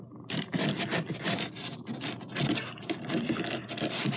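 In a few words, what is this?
cardboard box rustling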